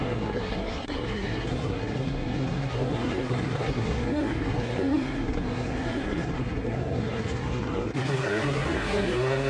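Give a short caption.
Two-stroke snowmobile engines running under varying throttle, their pitch rising and falling repeatedly over a steady low drone.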